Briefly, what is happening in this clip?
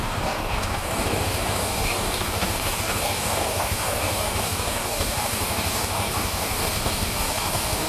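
7¼-inch gauge miniature steam locomotive running along the track, a steady rapid clatter of its working and wheels on the rails, with some hiss of steam.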